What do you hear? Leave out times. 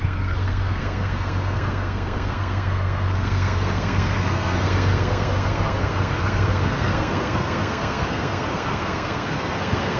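Small waves washing onto a sandy shore in a steady wash.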